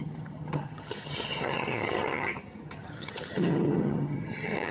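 Eating sounds: spoons clicking against ceramic bowls a few times, between longer stretches of slurping and chewing as beef bone-marrow soup (bulalo) is eaten.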